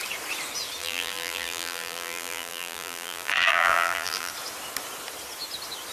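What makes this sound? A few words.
deer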